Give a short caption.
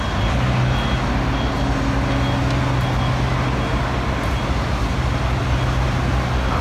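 Tokyo Disney Resort Line monorail train arriving.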